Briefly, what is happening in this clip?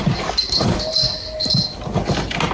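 A Bengal cat making a few short cries, among scattered taps and knocks.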